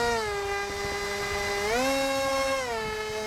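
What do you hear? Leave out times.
Radio-controlled airboat's motor and air propeller, heard from on board: a loud, steady whine that rises and falls in pitch as the throttle is worked.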